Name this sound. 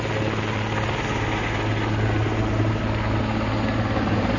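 helicopter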